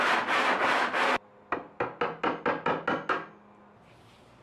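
Wooden board rubbed back and forth on a sheet of sandpaper laid flat on a bench, about three strokes a second; it cuts off suddenly a little over a second in. Then a quick run of about eight sharp knocks, about five a second.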